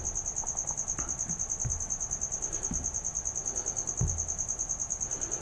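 An insect trilling in the background: a steady, high-pitched, evenly pulsing trill of the kind a cricket makes. A couple of faint low knocks come through as well.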